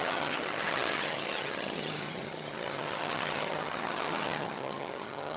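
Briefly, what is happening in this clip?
Road traffic and wind rushing past, heard from inside a moving vehicle.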